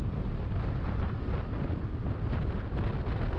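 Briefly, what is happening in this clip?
Heavy wind buffeting the microphone of a camera on a scooter ridden at about 70 to 80 km/h: a steady, deep rushing that flutters without let-up.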